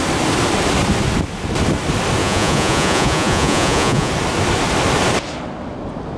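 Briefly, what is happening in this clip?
Atlantic surf washing on the shore under wind buffeting the microphone, a loud, even rush with a heavy low rumble.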